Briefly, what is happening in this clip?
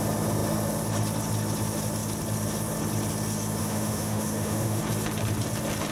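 A high-pressure sewer jetter at about 4,000 PSI drives a Warthog nozzle through a clear 4-inch acrylic pipe packed with debris. There is a steady hiss of water spray over the low hum of the jetter's engine, unchanging throughout.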